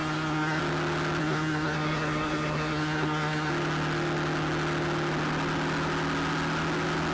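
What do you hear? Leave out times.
Harley-Davidson Street Rod 750's liquid-cooled V-twin engine running at a steady cruise, very loud and close to the microphone, with wind and road noise over it.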